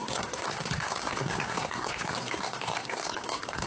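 Audience applause: many people clapping, swelling up about a quarter second in and continuing steadily.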